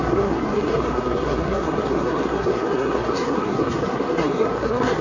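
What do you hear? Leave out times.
Thick creamy sauce bubbling and simmering in a cast-iron skillet.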